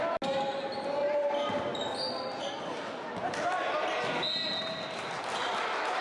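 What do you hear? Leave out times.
Basketball game sounds echoing in a large gym: a ball bouncing on the hardwood court amid continuous crowd voices and shouting from the stands.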